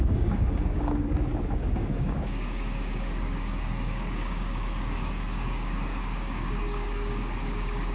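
Vehicle driving over a rough dirt track, an uneven engine and road rumble, which cuts off abruptly about two and a half seconds in to the steady rushing of a fast mountain river.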